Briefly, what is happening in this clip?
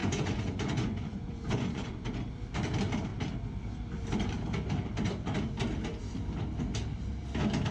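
Sany SY215C excavator's diesel engine running steadily under load, with frequent clanks, knocks and scrapes as its bucket works soil and stones on the slope.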